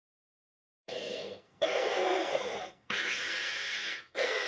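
A man imitating Darth Vader's respirator breathing: four hissing breaths, each about a second long, starting about a second in.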